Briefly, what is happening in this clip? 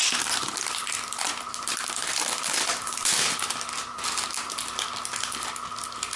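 Clear cellophane shrink-wrap being picked at and peeled off a slim plastic jewel case.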